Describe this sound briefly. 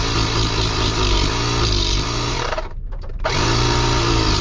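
ShockFlo cordless portable tire inflator's small electric motor and piston pump running with no tire attached.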